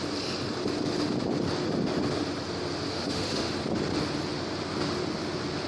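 Wind buffeting the microphone over water washing and a low, steady engine hum from a large container ship under way close by.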